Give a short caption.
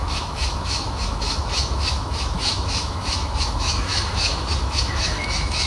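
Green woodpecker nestlings begging at the nest hole: short squawky calls in runs of several, over a continuous fast train of high rasping notes.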